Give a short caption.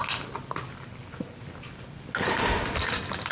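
A dog eating its food from a bowl: quick, faint crunching and clicking.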